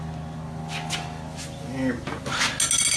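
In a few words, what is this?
ratchet wrench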